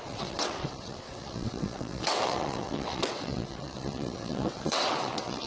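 Fireworks exploding: four sharp bangs at uneven gaps of one to two seconds, the two biggest trailing off in a short fading tail.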